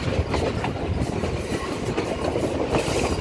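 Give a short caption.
A passenger train rolling along at speed, heard from on board: a steady rumble of wheels on track with irregular clacks as the wheels cross rail joints.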